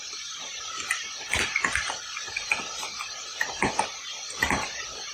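Scattered clicks of a computer keyboard and mouse in use: a few short, separate taps, the clearest about one and a half, three and a half and four and a half seconds in, over faint room hiss.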